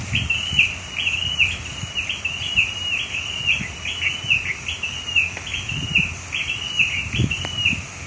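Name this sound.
bird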